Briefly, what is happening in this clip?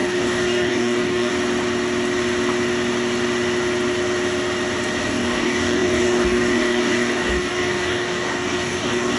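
Besly Beloit 318 9-inch horizontal disc grinder running, its 5 HP three-phase spindle motor giving a steady electric hum with a faint high whine. The sound swells slightly a couple of times.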